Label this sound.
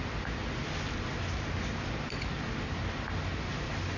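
tool handling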